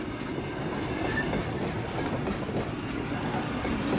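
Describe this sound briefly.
Heritage passenger carriages of a train rolling past close by, steel wheels running on the rails in a steady rumble.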